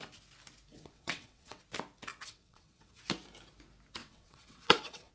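Paper playing cards being handled: a Lenormand card drawn from a deck in hand and laid down onto a spread of tarot cards, a string of short, light card snaps and slaps, the loudest about five seconds in.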